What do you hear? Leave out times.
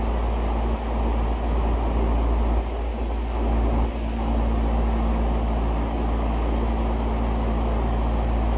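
Steady loud drone of running machinery, with a deep rumble and a low hum.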